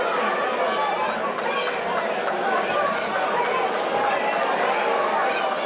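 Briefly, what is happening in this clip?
Boxing-match spectators, many voices talking and calling out over one another in a steady din.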